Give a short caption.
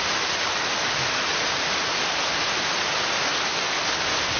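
Steady rain falling on forest leaves, an even, unbroken hiss.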